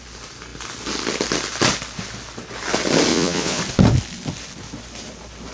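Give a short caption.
Cardboard box and plastic packaging being handled while an item is pulled out.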